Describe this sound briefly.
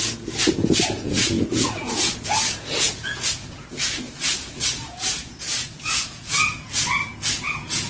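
A dog whimpering.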